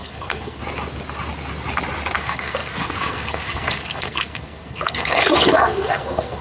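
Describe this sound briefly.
Water lapping and trickling around a small wooden boat on a river, with scattered sharp knocks against the hull.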